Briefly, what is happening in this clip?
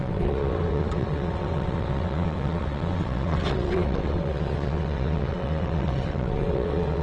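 Excavator engine running steadily under working load.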